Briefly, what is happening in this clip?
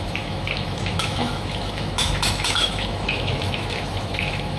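A metal spoon clinking and scraping against a ceramic bowl and plates as a thick avocado and cream-cheese sauce is spooned out, in short irregular clicks over a steady low hum.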